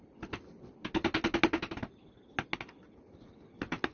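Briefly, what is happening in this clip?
Carving chisel cutting into a teak panel under light, rapid mallet taps.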